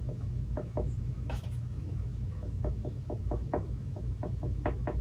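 Light tapping: a few scattered small knocks, then a quicker run of about a dozen in the second half, over a steady low hum.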